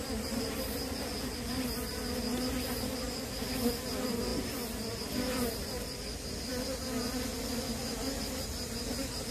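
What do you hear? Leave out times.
Korean native honeybees (Asian honeybees) buzzing around their hive entrance as they come and go: a continuous, wavering hum. A steady high-pitched tone runs behind it.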